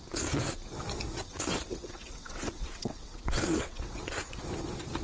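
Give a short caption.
Close-miked slurping and chewing of thick noodles in a sticky red sauce.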